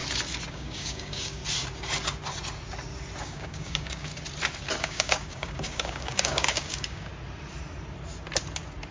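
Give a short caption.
Sheets of paper rustling and tapping as they are handled and closed into a book, in quick, irregular clicks over a faint steady low hum.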